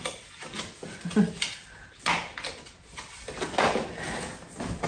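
Handling noise as a small plastic coffee-dosing tool, the Razor, is taken off its card packaging: a run of sharp clicks and taps of plastic and card, loudest at about two and four seconds in.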